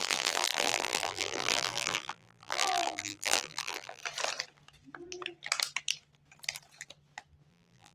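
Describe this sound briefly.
Plastic candy wrappers crinkling as hands handle them.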